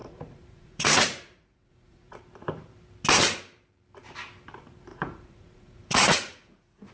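Pneumatic nail gun firing three times, sharp shots about two to three seconds apart, fastening pine boards. Faint knocks of wood being handled come between the shots.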